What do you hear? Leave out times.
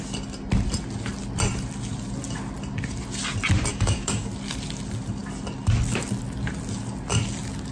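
Wooden rolling pin pressed and rolled over a slab of scone dough wrapped in plastic film on a plastic cutting mat.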